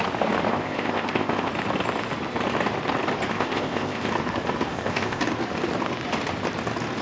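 Heavy rain falling steadily on wet pavement: a dense, even patter of many small drops.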